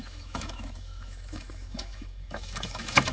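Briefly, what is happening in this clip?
Wooden planks being set down and shifted on a concrete-block frame: scattered light knocks of wood on block.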